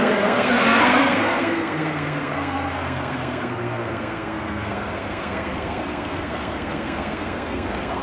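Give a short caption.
Midget race car engines running hard on a dirt track, their pitch rising and falling as they rev through the turns.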